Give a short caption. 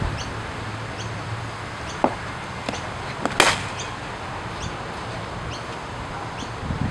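Cricket bat striking the ball.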